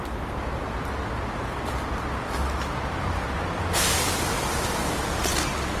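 Steady low rumble of city traffic. About three and a half seconds in, a loud hiss lasting about a second and a half cuts in and ends with a sharp click.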